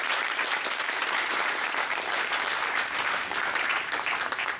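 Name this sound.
audience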